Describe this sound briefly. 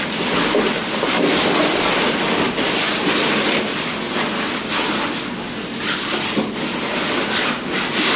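Waterproof rain pants rustling and swishing as they are pulled on and hitched up at the waist, with several louder swishes and a few soft knocks.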